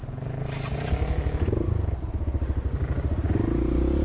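Dirt bike engine running at low revs under light throttle, the revs rising and falling and climbing a little near the end.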